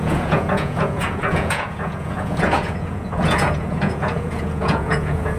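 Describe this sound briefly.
Caterpillar excavator engine running steadily while its log grapple loads rubberwood logs onto a truck bed, with a wavering whine over the engine and many irregular wooden knocks and clunks as the logs are set down and shifted.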